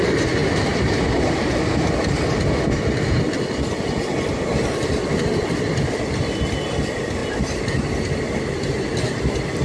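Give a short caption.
Indian Railways ICF passenger coaches rolling past close by in a steady, continuous rumble of wheels on rail, with repeated clickety-clack as the wheels cross rail joints.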